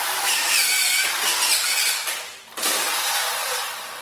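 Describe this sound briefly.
Vintage Radio Shack Off-Roader 4x4 RC truck's electric motor and gearbox whining as it drives on a hard floor, the pitch rising and falling with the throttle.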